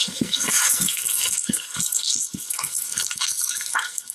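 Chuck roast searing in hot olive oil in the stainless inner pot of an Instant Pot on sauté: steady sizzling with dense crackling spatter, and metal tongs knocking against the pot now and then.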